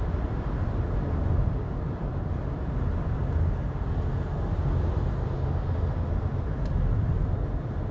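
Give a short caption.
Steady low rumble of road and engine noise inside a moving car's cabin, even throughout with no changes in pace.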